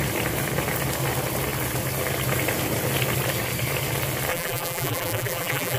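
Thai jungle curry (kaeng pa) simmering in a stainless steel wok: a steady bubbling with many small pops. A low steady hum runs underneath.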